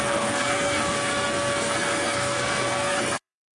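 Rice husk pellet mill running: a steady, loud mechanical din with a constant whine through it. It cuts off suddenly near the end.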